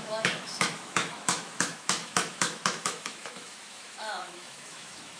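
A basketball bouncing on a concrete floor, about a dozen bounces that come quicker and fainter and stop a little past halfway.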